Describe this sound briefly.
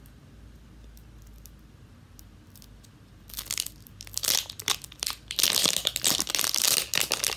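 Toy ball's printed wrapping paper being torn and peeled off, crinkling and crackling.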